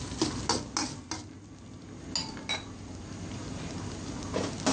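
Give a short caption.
Grilled chicken pieces and herbs sizzling in a stainless steel wok.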